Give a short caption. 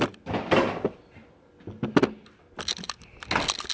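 Rustling and crinkling from things being handled close to the microphone, in a string of short irregular bursts, with a few brief murmured voice sounds between them.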